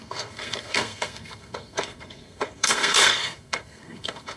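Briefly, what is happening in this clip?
Plastic dog puzzle feeder clicking and rattling as a beagle noses and shifts its covers in search of treats: irregular light clicks.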